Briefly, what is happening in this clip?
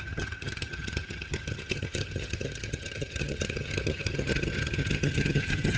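Fast fingertip tapping processed with heavy echo and reverb, blurring into a dense, continuous rattle.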